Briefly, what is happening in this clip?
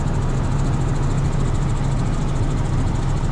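Helicopter engine and rotor drone heard inside the cabin in flight: a loud, steady hum with a strong low tone.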